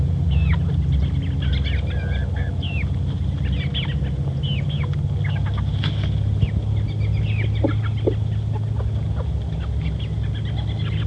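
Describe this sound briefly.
Chickens calling, with many short, quick high notes coming thick and fast, over a steady low hum.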